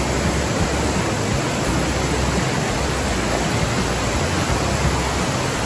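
Steady, even rush of a waterfall and the fast stream water tumbling over rocks below it.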